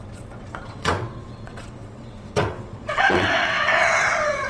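A rooster crows once, a long call of about a second and a half starting about three seconds in, and it is the loudest sound. Before it come two sharp knocks of split firewood being handled, and another knock follows near the end.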